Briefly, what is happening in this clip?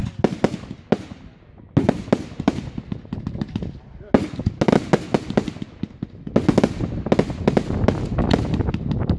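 Aerial fireworks going off in quick succession: sharp bangs, often several close together, each trailing off in a low rumble, with a couple of short lulls.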